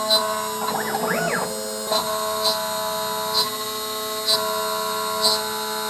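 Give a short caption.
Home-built CNC router at work on an aluminium plate.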